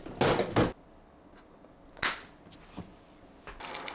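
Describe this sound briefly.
Frying pan on an induction hob.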